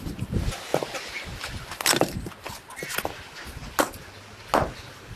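An axe splitting firewood logs on a wooden chopping block: a series of sharp chops, roughly one a second, with quieter knocks between them.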